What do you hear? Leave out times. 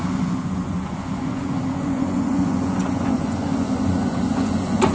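Hyundai 220 crawler excavator's diesel engine running steadily under load as it digs into a hillside, with occasional sharp knocks from the bucket and rocks.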